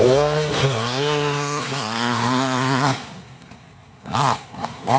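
Dirt bike engine revving up, its pitch rising and then wavering, for about three and a half seconds before it drops away; near the end two short revs rise and fall.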